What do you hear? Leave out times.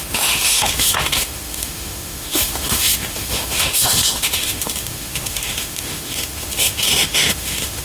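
Paper pages of a lyric booklet being turned and handled by hand.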